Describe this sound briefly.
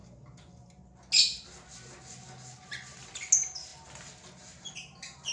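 Lovebirds calling.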